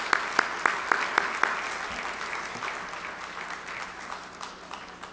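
Hand clapping close to a podium microphone, about four sharp claps a second, stopping about one and a half seconds in, over audience applause that fades away.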